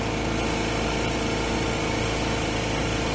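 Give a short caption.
Steady mechanical hum with several held tones at an even level, like a running fan or air-conditioning unit; no knocks or taps stand out.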